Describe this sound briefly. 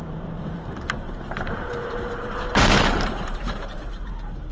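Vehicle cabin drone of engine and road noise.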